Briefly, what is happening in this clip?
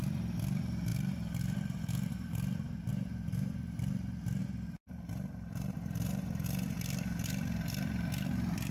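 Small single-cylinder-style riding lawn mower engine running steadily under load with a low, even pulse.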